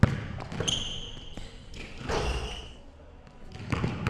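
Basketball dribbled on a hardwood court floor, a string of sharp bounces, with basketball shoes squealing on the wood about a second in and again just past two seconds.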